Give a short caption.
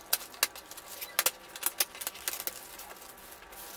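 A parcel being unwrapped by hand.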